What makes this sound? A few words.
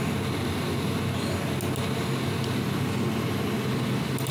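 computer mouse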